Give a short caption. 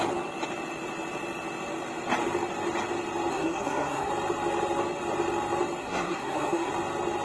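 JCB backhoe loader's diesel engine running steadily with a droning hum while the excavator arm works.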